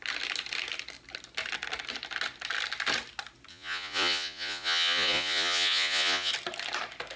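Stiff clear plastic blister packaging crinkling and crackling as it is handled and pried open, with many irregular clicks and a sharper snap about five seconds in.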